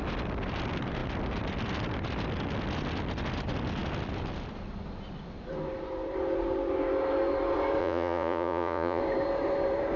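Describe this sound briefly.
CP 2816, a 1930 H1b 4-6-4 Hudson steam locomotive, sounding its chime whistle in the grade-crossing pattern: long, long, short, long.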